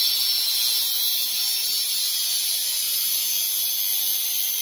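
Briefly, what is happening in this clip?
Corded angle grinder running at full speed with its disc cutting into the metal housing of a fuel pressure regulator and filter: a steady, loud, high-pitched whine and grinding hiss that does not let up.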